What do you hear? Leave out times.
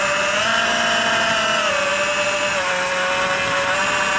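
FPV quadcopter's brushless motors and propellers whining, the pitch rising and falling with the throttle.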